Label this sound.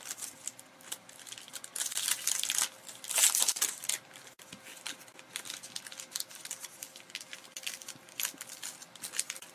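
foil wrapper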